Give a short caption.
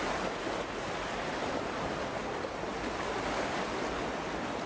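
Wind and a choppy sea.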